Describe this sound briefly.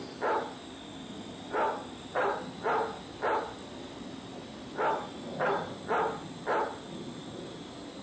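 A dog barking angrily in repeated runs of about four barks.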